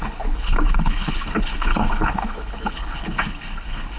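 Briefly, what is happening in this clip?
Water splashing and slapping against the hull of an inflatable boat under sail, in irregular sharp splashes, over a steady low rumble of wind on the microphone.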